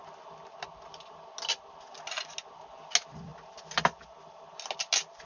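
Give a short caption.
Sharp clicks and small clatters of hand-handled parts.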